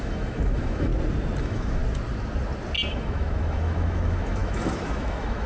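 Street traffic heard from a moving electric bike: a steady low rumble of vehicles, swelling as traffic passes, with one short high beep about two and a half seconds in.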